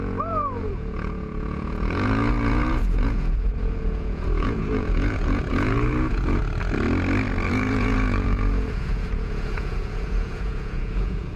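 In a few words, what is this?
ATV engine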